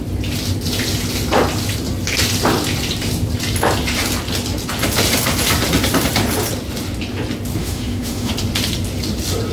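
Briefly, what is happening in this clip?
Water running from a garden hose and splashing onto a wet dog and the tiled floor, a steady fluctuating hiss.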